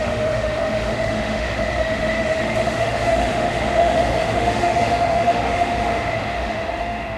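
A steady mechanical rumble with a constant whine running over it, swelling a little and then fading near the end, as of something passing by.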